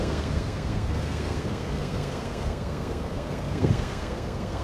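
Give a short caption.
Powerboat engines droning as a boat runs through the inlet, with the hull's spray and the chop washing around it and wind buffeting the microphone.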